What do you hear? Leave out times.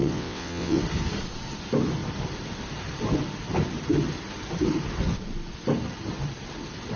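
Richpeace high-speed N95 folding-mask production line with double head-loop welding running.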